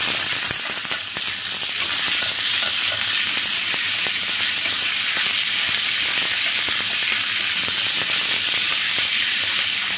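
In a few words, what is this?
frying food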